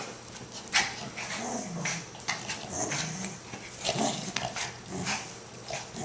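A puppy and a miniature poodle play-fighting over a toy: low play growls come in a couple of stretches, among quick scuffling, rustling and bumping of the dogs on a comforter.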